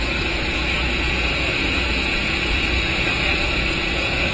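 Sport motorcycle riding at low street speed: a steady engine rumble mixed with wind noise on a camera mounted on the bike.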